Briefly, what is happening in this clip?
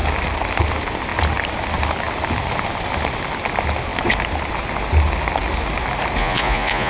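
Steady rain falling, with scattered sharp taps of drops close by and dull low thuds of footsteps at a walking pace on the wet bridge deck.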